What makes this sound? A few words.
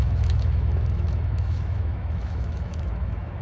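vehicle engine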